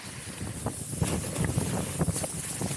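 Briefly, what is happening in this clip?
Snowboard edge scraping and hissing over packed snow while carving, with wind rushing over the microphone.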